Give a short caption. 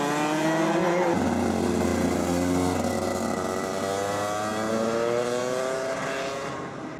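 Two-stroke racing kart engines at full race pace, the revs climbing in rising whines along the straights and dropping off into corners.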